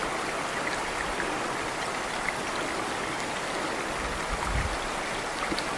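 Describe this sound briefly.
Steady rush of flowing stream water.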